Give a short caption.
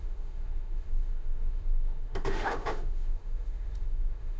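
Slotted steel spatula stirring cooked biryani rice in a stainless steel pot.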